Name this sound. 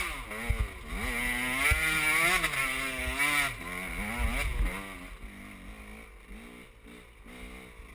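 dirt bike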